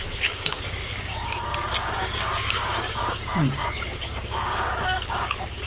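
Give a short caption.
Wet chewing and lip-smacking of someone eating soft braised pork with rice, with scattered short clicks like chopsticks against a bowl. A steady low hum runs underneath.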